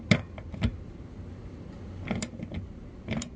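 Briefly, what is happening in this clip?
Ratchet with a 15 mm socket clicking in quick irregular runs with short pauses as it turns the nut on a car's fuel-door lock latch, tightening the latch back into place.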